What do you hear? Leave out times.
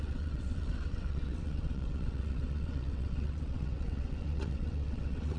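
Harley-Davidson Ultra Limited motorcycle's Milwaukee-Eight 114 V-twin engine running steadily at cruising speed, with a deep, even rumble and wind noise while riding.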